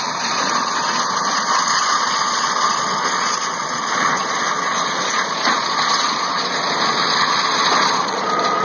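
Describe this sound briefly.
Forestry mower running steadily as its mulching head grinds buckthorn seedlings: a constant engine-and-cutter din that swells and eases slightly as it works.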